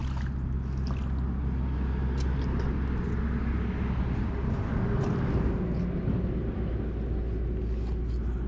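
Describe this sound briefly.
Skid-steer loader engine running steadily, with scattered scrapes and knocks.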